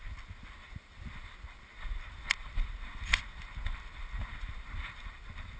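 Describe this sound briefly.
Wind rumbling on the microphone.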